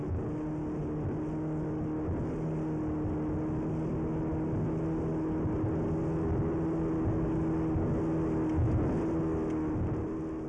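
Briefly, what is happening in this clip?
A few sharp knocks in a near-quiet stretch.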